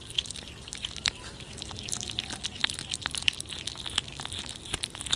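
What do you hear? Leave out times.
Two kittens biting and chewing raw whole small fish, an irregular run of sharp crunches and clicks.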